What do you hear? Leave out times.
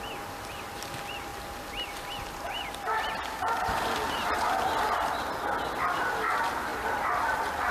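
Animal calls in the background.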